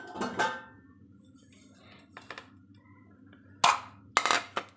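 Dishes clinking and knocking against a bowl while spices are added to a yogurt marinade. There are a few sharp knocks near the start and a quick run of three or four more about four seconds in, over a low steady hum.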